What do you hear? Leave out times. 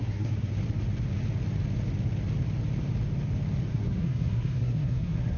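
Steady engine and road noise heard inside a moving vehicle, a continuous low drone that does not change.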